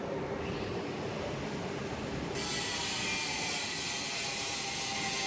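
Automatic CNC drilling machine running, with steady mechanical noise as the drill head travels over the table. About two and a half seconds in, a louder, hissier sound cuts in abruptly and carries on steadily.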